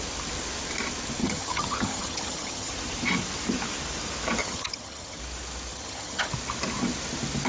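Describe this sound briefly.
Irregular light clicks and taps of small steel parts being handled.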